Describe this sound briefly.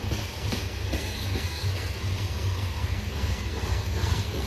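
Loaded coal hopper cars of a long freight train rolling past close by: a steady, heavy rumble of steel wheels on rail.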